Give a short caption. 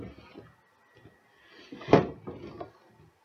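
Cardboard figure box with a plastic window being handled and turned over on a desk.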